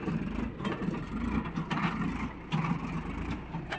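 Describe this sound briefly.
Solis tractor's diesel engine running hard under load as it drags a rear-mounted implement through deep sand, with its note wavering as the load changes and occasional sharp knocks.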